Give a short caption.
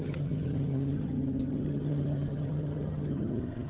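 Drift car's engine heard from inside its cabin, easing off after a run: the engine note rises a little.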